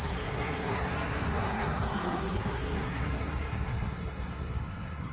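Rumbling vehicle noise, as from passing traffic, that holds steady and then fades over the last few seconds.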